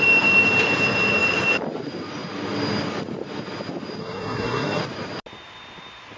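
Loud, steady machinery noise with a high whine, changing about one and a half seconds in, then cutting off suddenly near the end to quieter wind noise.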